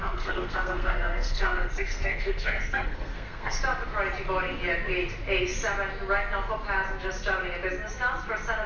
Frankfurt Airport, Germany - (428) Flight announcement at Frankfurt airport
Flight announcement played in the airport shuttle bus.
recorded with Soundman OKM + Sony D100
sound posted by Katarzyna Trzeciak